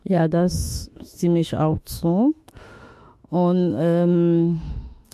Office of AfricanTide Union, Dortmund - Frauen im Fordergrund....
...Marie talks to Raisa about the importance of International Women’s Day and asks for her experience; Raisa tells what she knows from her native Cameroon where her parents were involved in events for IWD every year...
Dortmund, Germany